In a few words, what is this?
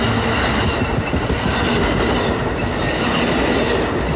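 passenger train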